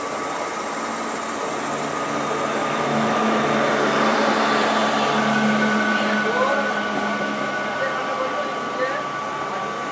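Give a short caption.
Electric multiple-unit suburban train running past along the platform.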